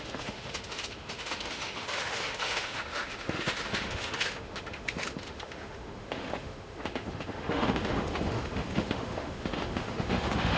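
Strong wind gusting against a canvas tent, the fabric rumbling and flapping in waves, with a stronger gust swelling up about seven and a half seconds in.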